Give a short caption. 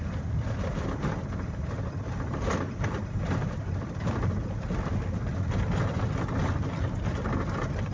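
Engine and tyre noise of a moving vehicle heard from inside the cabin: a steady low rumble, with a few short knocks or rattles along the way.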